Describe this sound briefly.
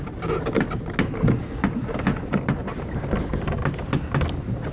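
Chalk writing on a blackboard.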